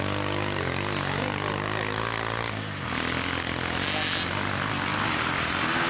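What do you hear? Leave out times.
Motocross bike engines revving as the riders race, the pitch rising and falling again and again with the throttle.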